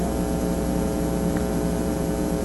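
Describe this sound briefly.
Steady electrical mains hum, a low drone with several fixed overtones, over an even hiss in the recording's background.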